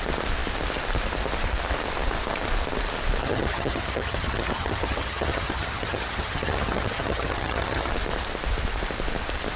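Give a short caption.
Steady rain falling, with many close drops ticking on hard surfaces.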